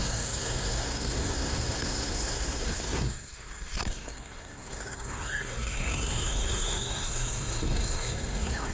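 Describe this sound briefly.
An Ansmann SC4 radio-controlled short-course truck's motor and gears whine, the pitch rising and falling with the throttle, over a rumble of tyres on gravel.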